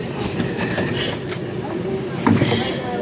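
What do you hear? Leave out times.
Muffled, indistinct voices from the adjoining room, with three sharp clicks or knocks.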